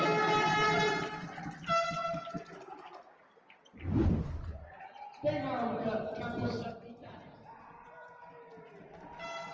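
A horn sounds with a steady tone for about a second and a half, then again briefly about one and a half seconds in. A short dull thud follows a couple of seconds later.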